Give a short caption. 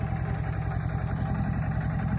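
A vehicle's engine running steadily.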